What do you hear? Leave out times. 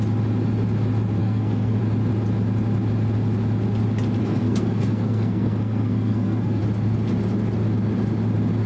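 Cabin noise inside a Boeing 767-300 airliner taxiing: a steady low hum from the engines at taxi power, with a few faint ticks.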